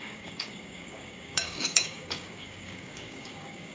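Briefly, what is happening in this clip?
Metal spoons and chopsticks clinking and scraping against ceramic plates and bowls during a meal: scattered sharp clinks.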